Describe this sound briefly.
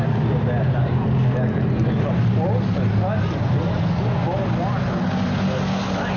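Hobby Stock race cars lapping an oval track, their engines running at speed throughout, with the engine pitch rising and falling as the cars work through the corners.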